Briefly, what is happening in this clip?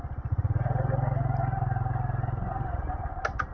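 Motorcycle engine running as the bike rides along, a steady fast low pulsing.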